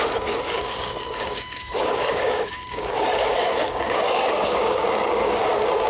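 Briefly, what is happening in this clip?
Radio-controlled Toyota pickup rock crawler's electric motor and gears whirring as it crawls over rocks, the whir stopping and starting again several times.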